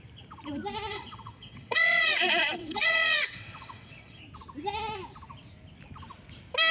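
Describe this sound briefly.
Young goat kid bleating again and again in distress while held down for castration.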